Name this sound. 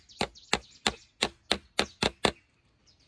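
tool strikes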